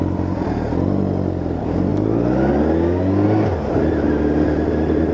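Suzuki GSX750F inline-four engine running steadily, then climbing in pitch as the motorcycle pulls away, before the pitch drops suddenly about three and a half seconds in.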